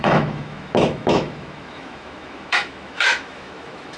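Bamboo being split with a bamboo-working knife: the blade knocked into the end of the bamboo against a wooden stump block. Five sharp knocks and cracks come in two bunches, three then two, the first leaving a short low ring.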